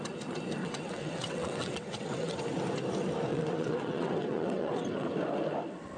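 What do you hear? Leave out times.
Ridable miniature steam locomotive running past close by, its wheels clicking over the rail joints and getting louder as it passes.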